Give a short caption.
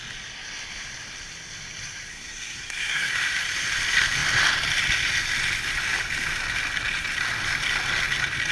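Skis sliding and scraping over groomed, hard-packed snow at speed.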